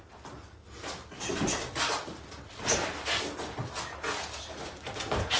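Boxing sparring: gloved punches and quick footwork scuffing on a concrete floor, heard as an uneven run of short knocks and scuffs, about a dozen in all.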